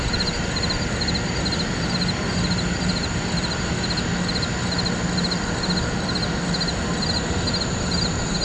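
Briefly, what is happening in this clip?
Outdoor night ambience by the water: a steady background hiss with a fast, evenly repeating high-pitched chirping throughout.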